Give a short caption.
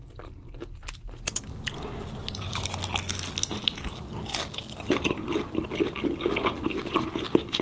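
Close-miked biting, crunching and chewing of crispy fried birria tacos.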